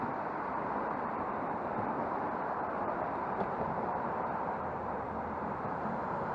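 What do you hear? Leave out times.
Road traffic.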